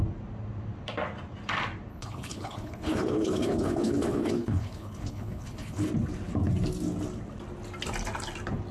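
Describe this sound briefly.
Kitchen tap running into a stainless steel sink as a plastic dish drying rack is rinsed under it, with scattered knocks and clatters of plastic against the sink.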